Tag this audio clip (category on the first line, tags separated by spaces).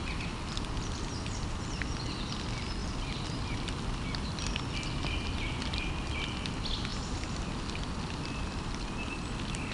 Soundscapes > Nature
raspberry-pi weather-data artistic-intervention sound-installation nature field-recording phenological-recording data-to-sound soundscape modified-soundscape Dendrophone alice-holt-forest natural-soundscape